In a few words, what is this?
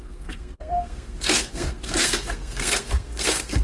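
slime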